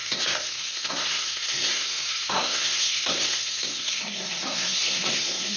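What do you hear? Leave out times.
Pork and strips of tofu stir-frying in a wok: a steady sizzle, with the metal spatula scraping and knocking against the wok.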